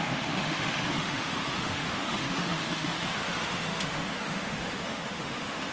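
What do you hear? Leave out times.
Mountain stream rushing.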